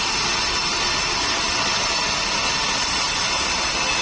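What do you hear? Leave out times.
Large log band sawmill running steadily, its blade sawing lengthwise through a meranti log as the carriage feeds it past: an even, unbroken noise.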